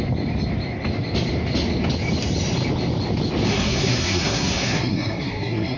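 Ex-Army GP7 diesel locomotive working under load, its engine and wheels on the rails making a heavy, steady rumble as heard from the car behind it. A hissing rush of noise rises about three and a half seconds in and stops after about a second and a half.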